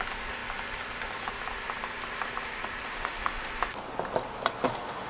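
Light, irregular clicks and taps of a small steel quarter-20 bolt being handled and threaded in by hand at a threaded insert.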